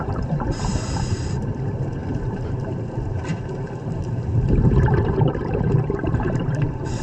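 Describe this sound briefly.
Scuba diver breathing through a regulator underwater.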